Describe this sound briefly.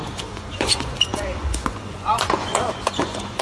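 Tennis balls struck by rackets and bouncing on a hard court.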